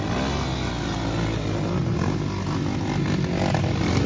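Several dirt bike engines running close by, their revs rising and falling unevenly as the bikes circle on wet grass.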